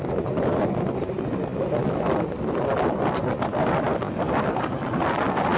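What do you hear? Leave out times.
Wind buffeting the microphone of a rider on a moving mountain bike, mixed with the bike's steady jolting and rattling over rough ground.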